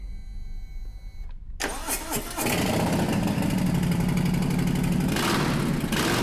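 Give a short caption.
Produced logo sting: a high ringing chime over a low rumble.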